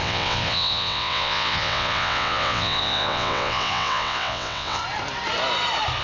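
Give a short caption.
Indoor volleyball rally: a serve and the ball being struck back and forth, heard as sharp knocks over constant chatter and calls from players and spectators.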